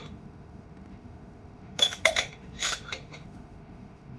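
A spoon clinking against a mixing bowl in a short run of about four knocks, starting about two seconds in, as mayonnaise is spooned in and stirred for a garlic mayo sauce.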